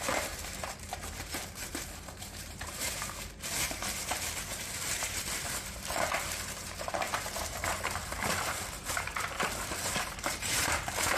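Clear polyethylene packaging bags crinkling and rustling as they are handled and pulled off a new stick vacuum's parts, in irregular crackles with louder bursts about six seconds in and near the end.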